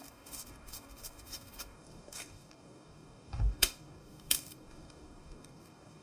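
A chef's knife cutting around an avocado, with faint crisp ticks as the blade goes through the skin. About three and a half seconds in there is a low thud, then two sharp clicks as the blade is struck into the avocado stone.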